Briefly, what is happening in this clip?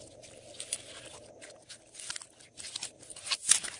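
Slime being squeezed and stretched by hand, crackling and popping in quick runs of sharp clicks.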